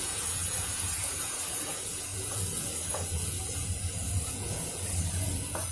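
Tomato-onion masala with oil and a little water sizzling steadily in a pan, with a few faint scrapes of a wooden spatula stirring it.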